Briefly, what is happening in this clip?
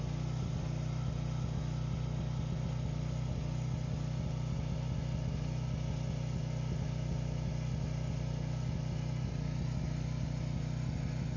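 Car engine and road noise heard from inside the cabin while driving: a steady, even hum.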